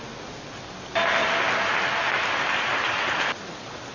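Audience applause that starts suddenly about a second in and is cut off abruptly after about two and a half seconds.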